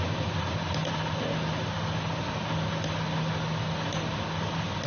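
Sharp clicks of a computer mouse: a quick pair about a second in, then three single clicks roughly a second apart, over a faint steady low hum.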